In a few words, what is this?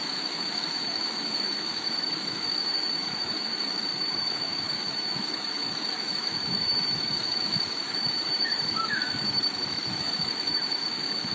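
rushing water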